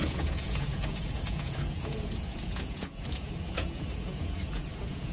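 Desi ghee sizzling and crackling on a hot tawa as burger buns toast on it, a steady hiss dotted with small crackles and one sharper click a little before four seconds in.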